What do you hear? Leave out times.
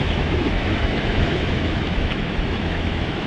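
Sea waves washing and fizzing steadily over shoreline rocks, with wind rumbling on the microphone.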